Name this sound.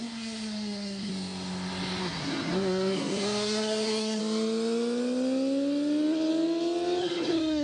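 motorcycle engine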